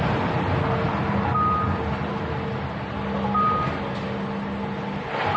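Three short, high warning beeps about two seconds apart, like a vehicle reversing alarm or deck warning beeper, over the steady low rumble and hum of a ferry's enclosed car deck.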